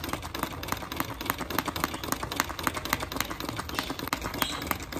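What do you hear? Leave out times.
Treadle sewing machine stitching steadily, its needle punching through water-soluble paper with a rapid, even ticking. Stitching on the paper makes the machine noisier than on fabric.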